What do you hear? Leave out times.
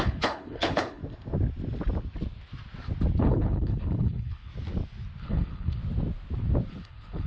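Wind buffeting the microphone.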